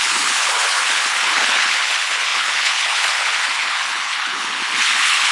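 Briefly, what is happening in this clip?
Lake Huron waves breaking and washing up a sandy beach in a steady surf hiss, with the wind gusting across the microphone.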